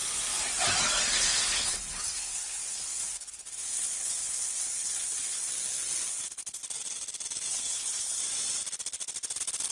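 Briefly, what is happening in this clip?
Rattlesnake shaking its tail rattle, a continuous high, dry buzz: the snake's defensive warning.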